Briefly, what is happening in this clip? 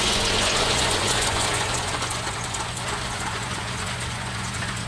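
Farm tractor engine running steadily under load while pulling a hay tedder through a hay field.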